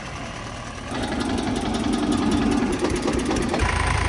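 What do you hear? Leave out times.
Tractor diesel engine running, its sound shifting abruptly several times.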